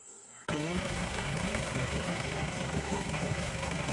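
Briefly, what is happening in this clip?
Safari jeep engine running as the vehicle drives along a forest track, a steady low drone.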